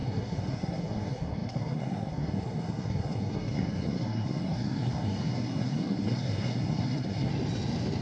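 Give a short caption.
Oil Creek & Titusville Railroad diesel locomotives running light (no cars) passing by, a steady deep rumble with a few sharp clicks.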